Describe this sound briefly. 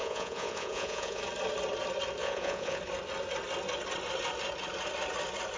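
Homemade radio-controlled lawn mower whirring steadily as it drives over the grass with its cutting blade spinning.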